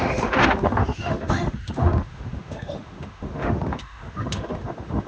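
Young children making wordless vocal sounds, short calls and squeals, with a steady low rumble of outdoor noise on the microphone.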